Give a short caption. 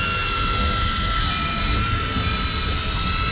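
Eachine E129 mini RC helicopter in flight.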